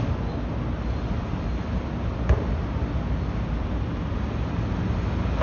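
Steady background noise of traffic around an open-air court, broken by three sharp knocks a few seconds apart from a basketball being handled and shot in a free throw.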